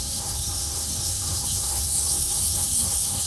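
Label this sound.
insects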